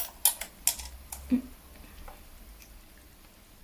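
Several light clicks and taps of small makeup items and a hand mirror being handled, mostly in the first second and a half, with a brief hummed "mm" about one and a half seconds in.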